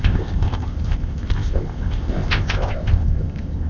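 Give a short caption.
Steady low rumble of wind and water on a boat at sea, with repeated bursts of rapid clicking and rattling.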